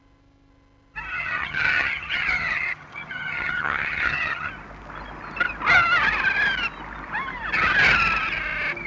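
A flock of gulls calling, many cries overlapping, starting suddenly about a second in after near silence.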